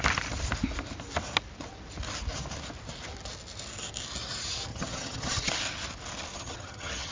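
The blade of a Bushbaby pack hatchet slicing through a sheet of paper, with a faint soft hiss and rustle and a few light clicks. This is a sharpness test, and the edge cuts the paper cleanly: pretty sharp, though not razor sharp.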